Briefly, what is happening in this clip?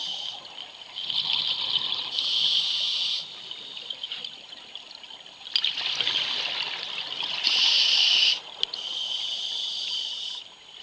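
Scuba diver breathing through a regulator underwater.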